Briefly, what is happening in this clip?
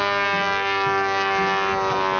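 Engine and propeller of a giant-scale (50%) Yak 54 radio-control aerobatic plane running in flight, a steady buzzing note whose pitch sags slightly and rises again.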